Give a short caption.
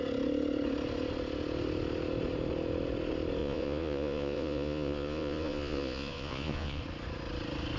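Dirt bike engine running steadily while under way on a dirt trail.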